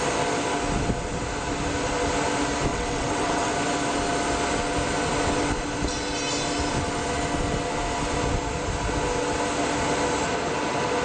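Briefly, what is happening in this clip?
HXE-17DST intermediate copper wire drawing machine with online annealer running at speed: a steady mechanical drone from its drive and spinning pulleys, with a few steady hum tones held in it throughout.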